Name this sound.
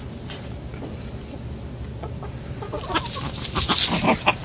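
chicken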